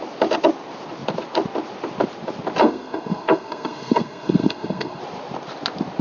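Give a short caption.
Irregular light clicks and taps of a hand screwdriver and fingers working screws into a plastic radiator cover panel.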